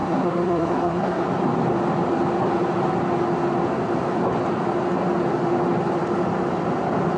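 Tobu 50090 series electric train running at speed, heard from inside the passenger car: steady running noise with a steady hum under it, and a single click about four seconds in.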